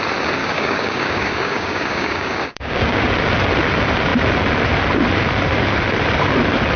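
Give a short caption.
Heavy rain falling in a steady hiss.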